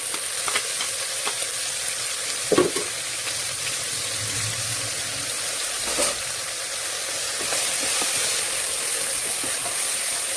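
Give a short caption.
Chopped onions sizzling in hot oil in an aluminium pressure cooker.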